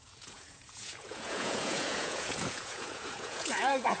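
Water splashing and churning as a person wades into a muddy canal, starting about a second in and lasting a couple of seconds; a voice calls out near the end.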